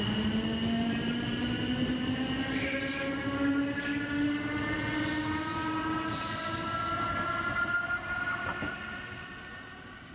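Green LHB-built Class 8100 DART electric train accelerating away, its traction motors whining in several tones that climb steadily in pitch. Two bursts of high hiss come from the wheels and rails partway through. The sound fades over the last couple of seconds as the train draws off.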